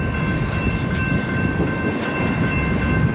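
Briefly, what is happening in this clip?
Covered hopper cars of a grain train rolling past: a steady rumble and clatter of steel wheels on the rails. Several steady high tones sit over the rumble throughout.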